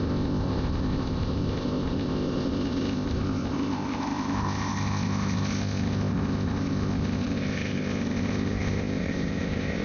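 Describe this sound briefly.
Briggs & Stratton LO206 single-cylinder four-stroke kart engine running at race pace. Its pitch climbs as the kart accelerates and falls as it slows.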